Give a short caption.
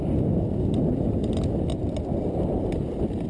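Mountain bike descending a gravel trail at speed, with wind rushing over the action camera's microphone, tyres rolling on loose gravel and the frame rattling over rough ground.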